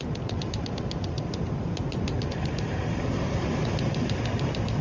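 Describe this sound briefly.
Sand being scratched: a rapid, even run of fine scratches over a steady low rush.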